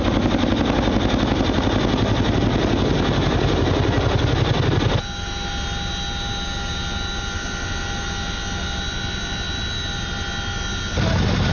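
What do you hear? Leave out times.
Boeing CH-47 Chinook hovering close overhead: the steady beat of its tandem rotors with turbine engine noise.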